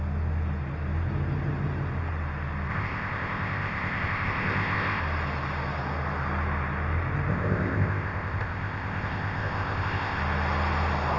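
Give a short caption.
Car engine idling at a standstill, a steady low drone, with road traffic passing.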